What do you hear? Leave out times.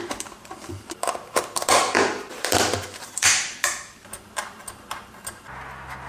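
Hands handling a wooden speaker cabinet: a run of sharp taps, clicks and knocks on the wood, with rubbing and scratching against its surface in between.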